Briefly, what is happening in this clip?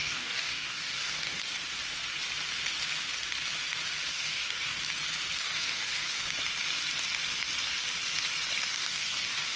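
Marinated chicken breasts sizzling on a hot stovetop grill pan, a steady loud hiss.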